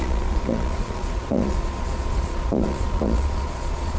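A pen writing a word on a board surface: a few short, faint scratching strokes at uneven intervals, heard over a faint steady whine.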